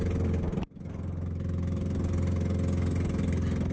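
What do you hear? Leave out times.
Engine of a small motorized outrigger boat (bangka) running steadily under way.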